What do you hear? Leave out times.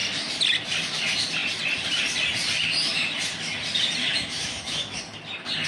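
A flock of caged budgerigars chattering: a dense, unbroken mix of chirps, warbles and squawks, with a flutter of wings now and then.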